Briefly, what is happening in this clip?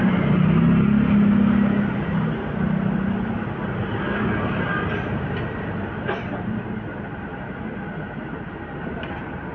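Tahu aci (tapioca-battered tofu fritters) deep-frying in a wide wok of hot oil.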